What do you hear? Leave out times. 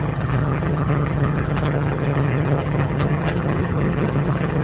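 Motorbike riding steadily through heavy rain: a loud, even rumble of the engine and wind on the microphone, with tyres running through water on the flooded road and many small taps of raindrops hitting the camera.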